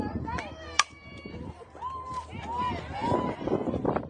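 A softball bat strikes the pitched ball with a single sharp crack about a second in. Players and spectators shout afterwards.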